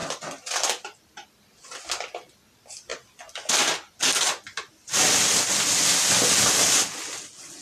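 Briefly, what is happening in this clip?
Plastic bag of popcorn kernels crinkling as it is handled.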